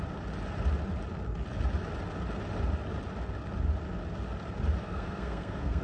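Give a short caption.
Heavy rain pelting a car's roof and windshield in a severe thunderstorm, heard from inside the car, with strong gusting wind and a constant low rumble.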